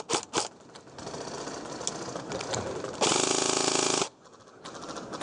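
Custom M4 airsoft electric gun (AEG) firing: a few quick single shots at about three or four a second, then, about three seconds in, a loud full-auto burst lasting about a second.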